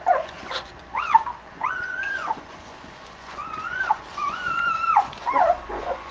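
Eight-day-old Rhodesian Ridgeback puppies whimpering: a string of high, squeaky whines, several short and a few longer held ones.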